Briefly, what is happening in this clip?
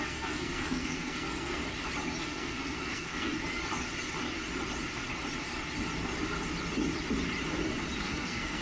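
A huge flock of common starlings chattering and squeaking all at once in a dense, continuous din.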